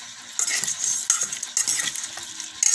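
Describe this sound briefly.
A utensil stirring and clinking against a rice cooker's inner pot while chopped onion, garlic and shrimp sizzle.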